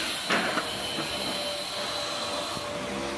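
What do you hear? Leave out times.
Angle grinder with a cutting disc cutting steel rebar.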